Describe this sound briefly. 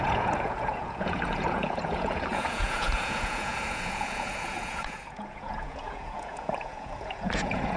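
Scuba diver breathing underwater through a regulator.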